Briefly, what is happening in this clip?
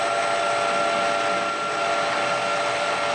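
Colchester 1800 manual lathe running steadily with a whine of several steady tones while a tool single-point cuts an external thread.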